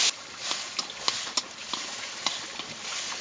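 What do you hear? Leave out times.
Water trickling, with scattered small knocks and clicks.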